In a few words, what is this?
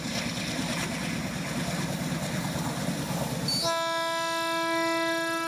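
diesel locomotive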